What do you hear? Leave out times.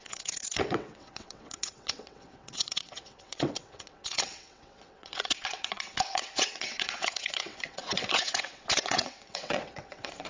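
Plastic wrapping of an L.O.L. Surprise ball being torn and peeled open by hand.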